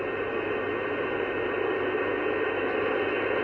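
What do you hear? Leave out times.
Static hiss from an sBitx shortwave transceiver's receiver, tuned to 27.555 MHz upper sideband on the 11-metre band, with no station talking between transmissions. It is an even, muffled hiss cut off above the voice range that slowly grows a little louder.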